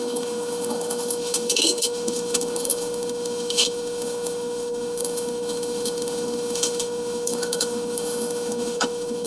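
A few sharp metallic clicks and clinks of small steel hand tools being handled against the lathe chuck and workpiece, clustered about one and a half seconds in and again near the end, over a faint steady hum.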